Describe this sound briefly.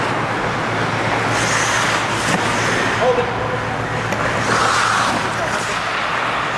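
Ice hockey play: skate blades scraping across the ice and several sharp clacks of sticks and puck, with players' indistinct voices.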